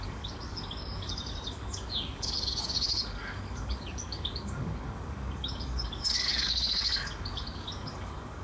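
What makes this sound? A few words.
bird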